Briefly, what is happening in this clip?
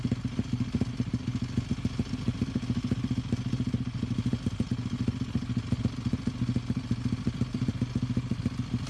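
Honda CRF450 dirt bike's single-cylinder four-stroke engine idling.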